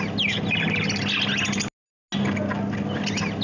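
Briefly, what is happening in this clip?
Budgerigars chattering, with high chirps and squawks.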